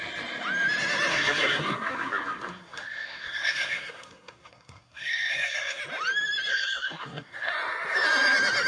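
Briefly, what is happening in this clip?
Horses whinnying again and again.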